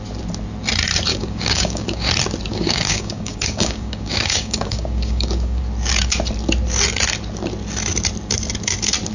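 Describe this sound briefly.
Utility knife blade shaving and scraping a bar of dried-out soap.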